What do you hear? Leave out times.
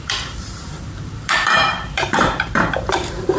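A white plastic spatula scraping minced mutton kofta mixture out of a food chopper's plastic bowl into a glass bowl, with irregular knocks and scrapes of plastic against the bowl rims.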